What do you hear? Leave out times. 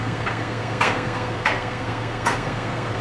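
A crane's engine running steadily with a constant low hum.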